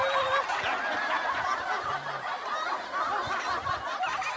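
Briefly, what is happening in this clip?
Continuous laughter, several laughs overlapping without a break.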